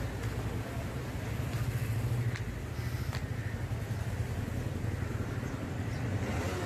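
Road traffic: a steady low rumble of passing cars, swelling about one and a half seconds in, with a couple of short clicks about two and a half seconds in.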